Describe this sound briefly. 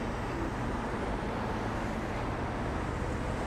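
Diesel city buses in steady road traffic: a Scania L94UB bus pulls away.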